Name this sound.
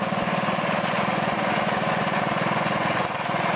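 tractor engine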